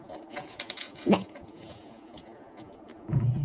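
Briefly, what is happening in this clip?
Small plastic LEGO pieces clicking and tapping as they are handled and fitted together, a few sharper clicks among them.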